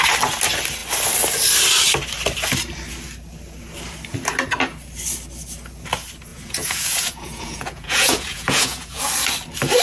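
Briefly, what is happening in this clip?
Hands and a bone folder rubbing and smoothing linen bookcloth down over glued book board.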